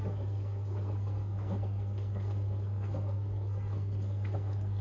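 Comfee WQP4-W2601D countertop dishwasher running its wash cycle: a steady low motor hum with water splashing inside.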